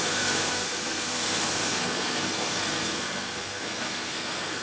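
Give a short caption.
Pneumatic valve grinding machine running while it grinds a MAN B&W exhaust valve.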